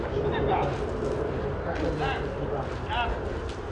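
Indistinct voices speaking a few short words over a steady low outdoor rumble.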